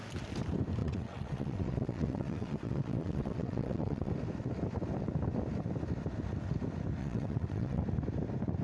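Wind buffeting the phone's microphone: a steady, low, fluttering rumble.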